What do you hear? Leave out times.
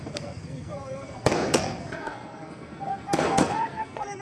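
A ground-set firecracker pack going off in a string of sharp bangs, about nine at uneven intervals, with people shouting between them.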